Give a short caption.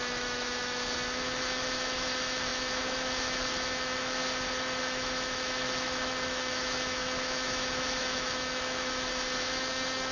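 Electric pusher motor and propeller of an FPV foam flying wing, heard from the onboard camera: a steady droning whine with many overtones over a hiss of air.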